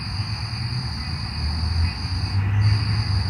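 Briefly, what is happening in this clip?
A steady, high-pitched chorus of night insects that breaks off briefly a few times, over a low rumble of distant thunder.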